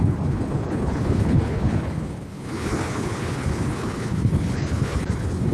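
Storm waves crashing and surging over a seafront terrace, a heavy steady surf with wind buffeting the microphone. The sound dips briefly about two and a half seconds in, then comes back brighter and fuller.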